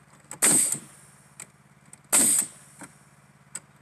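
Pneumatic framing nailer firing twice into pine boards, about a second and a half apart: each shot is a sharp bang followed by a short hiss of exhaust air.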